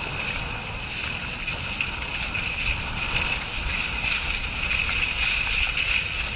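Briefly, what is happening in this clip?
Steady hiss and scrape of skis sliding over snow on a downhill run, with wind rumbling on the camera microphone.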